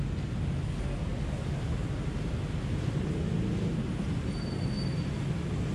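Steady low engine rumble, typical of a docked ferry's diesel engines running while passengers board. A brief thin high tone sounds about four and a half seconds in.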